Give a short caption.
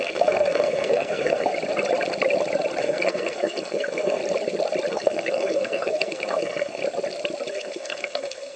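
Scuba diver's exhaled bubbles rising from the regulator past an underwater camera: two long stretches of bubbling.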